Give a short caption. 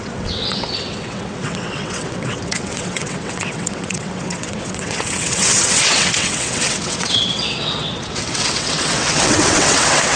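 Cats chewing raw fish, with many short wet clicks and crunches, while small birds chirp a few times in the background.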